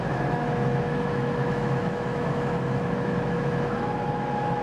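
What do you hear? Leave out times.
Mazak M5 CNC lathe running under power: a steady machine hum carrying several steady whining tones.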